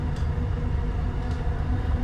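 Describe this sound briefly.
Shanghai Metro Line 15 subway train running through a tunnel, heard from inside the car: a steady low rumble of wheels on rail with an even whine over it.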